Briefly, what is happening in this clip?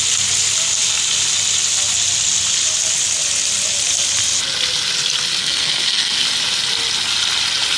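Flour-coated chicken pieces deep-frying in hot oil, a steady high sizzle.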